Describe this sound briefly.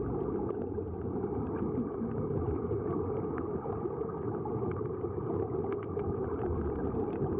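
Steady, muffled underwater rumble with gurgling. Air bubbles stream from sea-walker diving helmets that are fed by a surface air hose.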